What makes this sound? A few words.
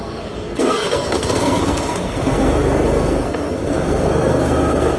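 scooter engine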